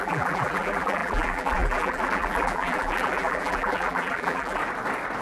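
An audience applauding: many hands clapping steadily in a crowded auditorium.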